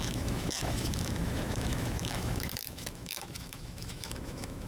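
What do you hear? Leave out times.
Transparent film dressing being smoothed down and its backing peeled away by gloved hands: scattered crinkles and short peeling and rustling sounds in a few brief clusters.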